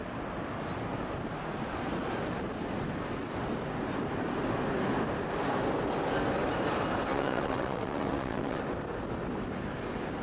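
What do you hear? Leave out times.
A Scherzer rolling lift railroad bascule bridge lowering its steel span, running with a steady metallic rumble as the span rolls down on its track.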